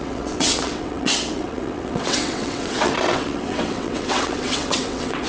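Scattered sharp knocks and clicks of hands and parts being handled in a car's engine bay, about ten of them at uneven intervals, over a steady low hum.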